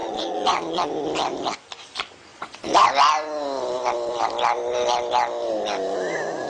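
Domestic cat yowling in two long drawn-out calls, with a short break about one and a half seconds in; the second call rises and then falls in pitch.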